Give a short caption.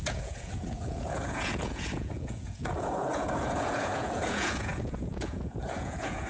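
Skateboard wheels rolling over tiled paving and a concrete ramp, with several sharp clacks of the board hitting the ground.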